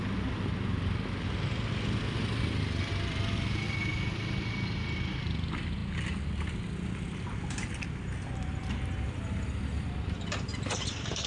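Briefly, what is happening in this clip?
Road traffic rumbling.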